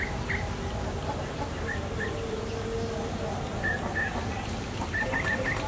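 Small birds chirping in short, high calls, often in pairs, every second or two, over a steady low background hiss.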